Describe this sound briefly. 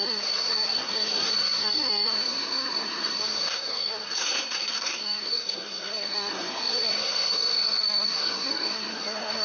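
Bagless Black+Decker upright vacuum running on a rug with a steady high-pitched motor whine.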